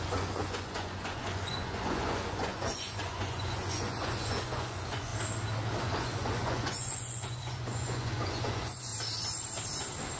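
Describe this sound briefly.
Freight train's cars rolling past close by: a steady rumble and rattle of wheels on the rail.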